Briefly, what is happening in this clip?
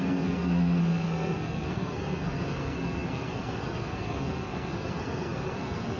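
Busan Metro 1000-series subway car running in a tunnel, heard from inside the car: a steady rumble of wheels on rail.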